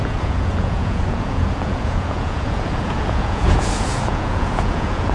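Steady low rumble of outdoor city background noise, like distant traffic, with a brief hiss about three and a half seconds in.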